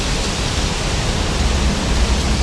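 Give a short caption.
Steady outdoor background noise: an even hiss with a low rumble underneath and no distinct events.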